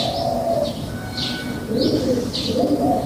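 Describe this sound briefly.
A dove cooing over and over in short runs of low coos. Faint chirps of small birds sound behind it.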